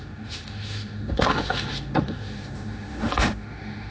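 Tarot cards being handled on a table: a few short taps and rustles, the loudest about one and a half seconds in and another near the end, over a faint steady hum.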